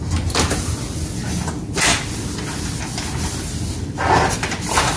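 Handling of a plastic motorcycle fairing panel as it is turned and wiped dry with a chamois cloth after wet sanding: a few light knocks and a short rustle of rubbing, with one sharp click about two seconds in.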